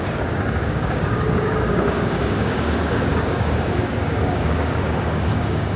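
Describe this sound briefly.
Steady low hum of city traffic in the background of an open urban plaza at night.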